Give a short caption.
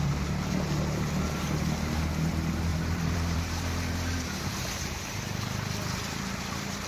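Auto-rickshaw engine running steadily as it drives through floodwater, with water washing around the wheels and wind noise on the microphone.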